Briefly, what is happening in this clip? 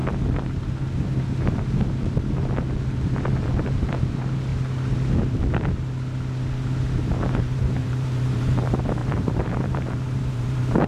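Motorboat engine running steadily at cruising speed, a constant low hum, with wind buffeting the microphone in irregular gusts.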